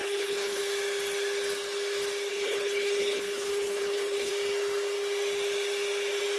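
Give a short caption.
Homemade PVC-pipe vacuum cleaner driven by a 775 12-volt DC motor, running with a steady whine and rush of air. It is switched off and on several times, and each time it stops the pitch falls as the motor spins down.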